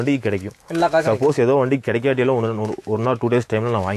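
Speech only: a man talking in a low voice, with no other sound standing out.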